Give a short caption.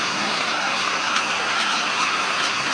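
Busy bus-stop street noise with a Karosa B 961 articulated city bus's diesel engine running close by.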